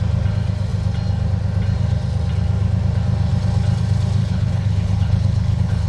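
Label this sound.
train horn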